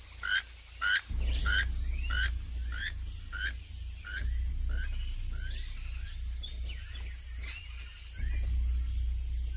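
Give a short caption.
Rainforest sounds.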